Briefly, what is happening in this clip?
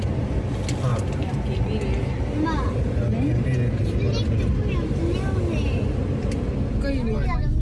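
Car driving in slow traffic, heard from inside the cabin: a steady low rumble of engine and road noise, with voices talking over it at times.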